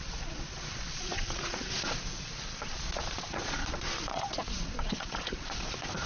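Cooking noises: a run of light, irregular clicks and clinks of utensils, probably a ladle against the soup pot.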